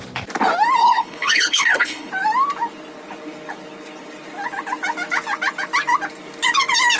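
Bird-like whistled calls: a rising whistle about half a second in, then sweeping high notes, a short pause, a rapid run of short chirps from about five seconds, and a warbling call near the end.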